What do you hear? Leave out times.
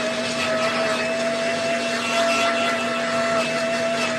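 Small battery-powered handheld fan running with a steady, even whir and hum.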